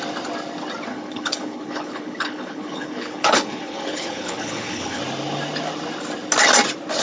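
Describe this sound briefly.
Dishes being washed by hand in a stainless steel kitchen sink: scattered, irregular clinks and knocks of crockery and utensils.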